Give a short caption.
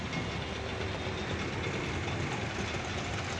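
Steady, dense traffic din with engines idling.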